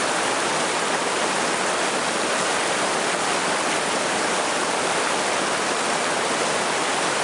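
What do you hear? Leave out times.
A small waterfall on a mountain headwater stream pouring into a rock pool: a steady, even rush of water.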